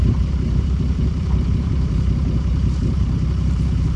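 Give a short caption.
Off-road 4x4 vehicle engine idling steadily at an even pitch, with a few faint clicks or knocks now and then.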